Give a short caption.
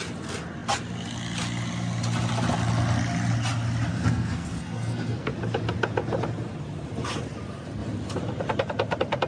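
Metal tile moulds and a hand scoop knocking and scraping as wet concrete mix is scooped into the moulds, with scattered knocks and quick runs of clicks.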